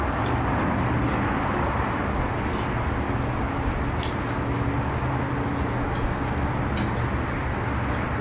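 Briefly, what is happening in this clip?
Bats chattering in their roost: faint, rapid, high-pitched squeaks repeating over a steady low background hum.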